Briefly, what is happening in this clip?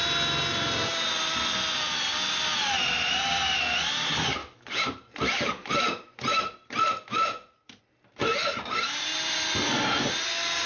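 Milwaukee cordless drill driving a screw-tipped auger bit through the wall. It runs in short trigger bursts.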